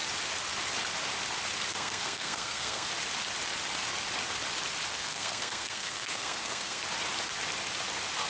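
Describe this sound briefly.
Steady rain, an even hiss with no let-up, with a few short clicks over it and one sharper click late on.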